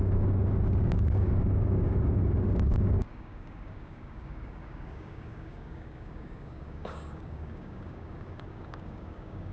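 Mazda van's cabin while driving: a steady engine and road drone with a couple of sharp clicks. It cuts off suddenly about three seconds in to quiet outdoor background.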